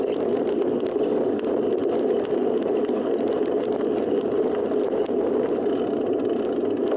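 Steady, muffled rush of wind and road noise from a bicycle in motion, picked up by a bike-mounted camera, with faint small clicks and rattles.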